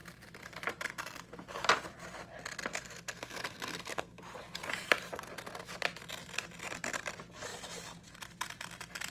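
Scissors cutting through a sheet of printer paper: a run of crisp snips and crackles with the paper rustling, the loudest snips about one and a half and four and a half seconds in.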